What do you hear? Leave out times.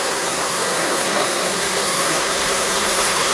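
Turbine-powered RC scale SA 315B Lama helicopter flying past.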